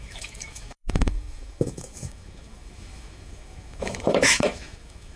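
Handling knocks from cookware: a loud, sudden thump about half a second in that fades out over about a second, then a short clatter of several quick knocks a few seconds later.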